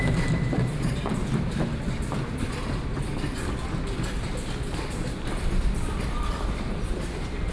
Siaogang Station, Kaohsiung City - Walking in the station
Walking in the station